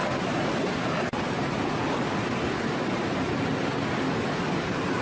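A steady, even hiss of outdoor background noise with no distinct events, briefly cutting out a little over a second in.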